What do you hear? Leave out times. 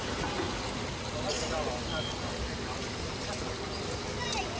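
Steady street-stall ambience: hot oil bubbling around large battered chicken cutlets in an open deep fryer, mixed with passing road traffic and background chatter.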